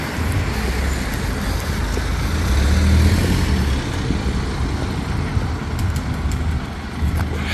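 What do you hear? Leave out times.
Road traffic.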